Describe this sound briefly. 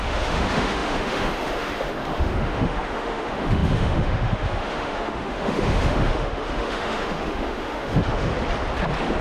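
Whitewater river rapids rushing and splashing around a moving kayak, with wind buffeting the microphone in uneven low gusts.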